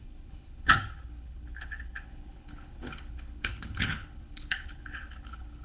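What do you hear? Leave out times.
Plastic LEGO models handled on a wooden table: scattered light clicks and knocks of plastic pieces.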